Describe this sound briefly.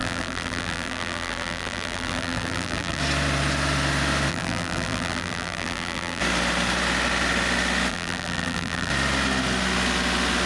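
Yanmar EF393T four-wheel tractor's diesel engine running steadily under load as it pulls a rear rotary tiller through a flooded rice paddy.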